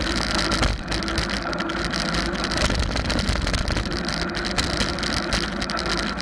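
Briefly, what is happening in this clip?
Loud wind rush on the microphone with the tyre and road rumble of a bicycle riding over cracked asphalt, a steady roar with no breaks.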